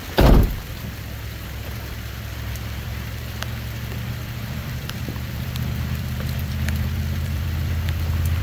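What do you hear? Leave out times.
Steady rain falling, with scattered drop ticks.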